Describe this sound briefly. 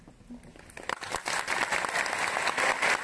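Audience applauding.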